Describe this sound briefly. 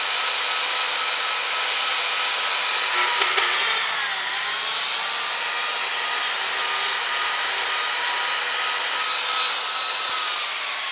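Handheld electric rotary carving tool running at high speed with a steady whine.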